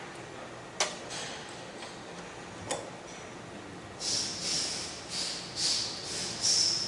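Two sharp metal clicks, then a run of about six short, high-pitched metallic scrapes, roughly two a second, from a small hand tool worked against the metal fittings at a machine spindle's nose.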